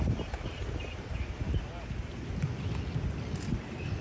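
Open-air sound of a football training session: irregular low thuds and rumble with faint, distant voices of players.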